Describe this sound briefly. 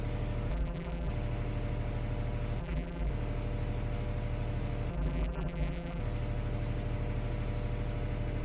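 Engine of a truck-mounted boom lift running steadily, with an even, unchanging low hum.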